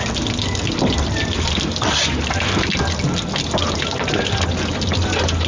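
Water pouring and dripping from a vehicle's underside, splattering onto wet pavement and a person's face in many small splashes, with a louder splash about one and a half seconds in.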